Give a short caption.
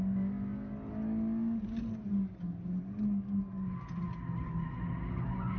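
Acura RSX-S's 2.0-litre four-cylinder engine heard from inside the cabin during a hard track run, held at high revs with the note rising and falling.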